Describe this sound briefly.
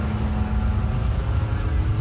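Electric motor and propeller of a 1/6-scale Balsa USA Sopwith Pup RC biplane droning as the model flies past overhead, the pitch rising and falling as it passes, over a low wind rumble on the microphone.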